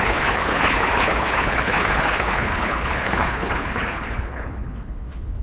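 Theatre audience applauding, the clapping dying away about four and a half seconds in.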